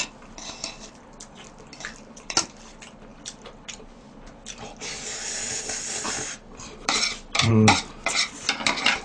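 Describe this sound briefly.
Chopsticks and metal tongs clicking and scraping against a bowl and a metal tray of spicy mixed noodles, with three bursts of noodle slurping.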